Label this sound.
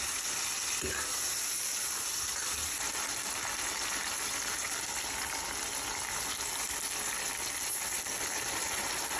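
frying pan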